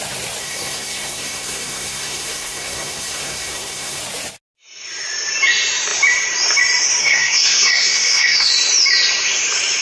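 A steady, even rush of water from a forest waterfall for about four and a half seconds, then a brief cut. After that, birds chirping over a steady high insect drone, with one short call repeated about twice a second and a few sweeping whistled notes.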